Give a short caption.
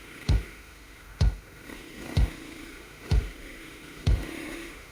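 A deep drum beat from the soundtrack.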